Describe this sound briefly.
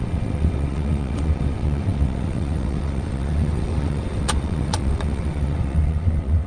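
Steady low rumble inside a Scania P truck's cab.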